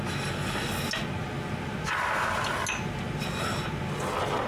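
Dishes and small bowls being set down and moved on a stainless steel kitchen counter: three light clinks a second or two apart, with a brief scrape in between.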